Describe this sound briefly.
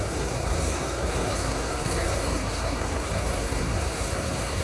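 Eurocopter EC135 twin-turbine helicopter running on the ground with its rotor turning.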